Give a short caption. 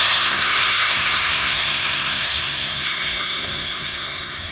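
Air-suspension system venting compressed air.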